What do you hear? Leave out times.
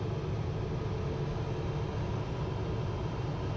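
Cabin noise of a Cessna P210 Silver Eagle's Rolls-Royce turboprop engine and propeller, heard inside the cockpit as a loud, steady, deep drone while the aircraft rolls along the ground. It does not change.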